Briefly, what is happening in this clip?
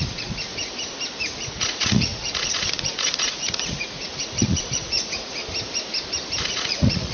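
Birds calling in woodland, short high chirping notes repeated over and over.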